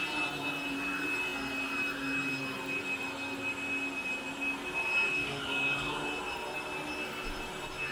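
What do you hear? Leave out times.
Upright vacuum cleaner running over carpet: a steady high whine over a lower motor hum that shifts a little as it is pushed back and forth.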